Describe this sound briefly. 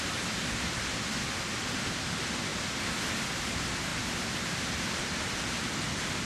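Steady rushing of river water.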